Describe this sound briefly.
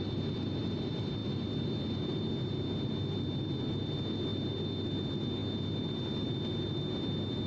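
Turboprop airliner's engines and propellers droning steadily, heard inside the passenger cabin, with a deep hum and a thin high whine.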